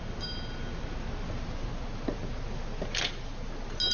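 Light bell-like ringing notes, faint about half a second in and stronger near the end, over a steady low background rumble. There is a soft swish about three seconds in.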